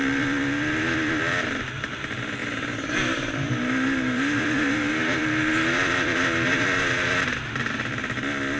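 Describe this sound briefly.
Off-road dirt bike engine heard from the rider's helmet, revving up and falling back again and again as it is ridden along a dirt trail, over a steady rushing noise.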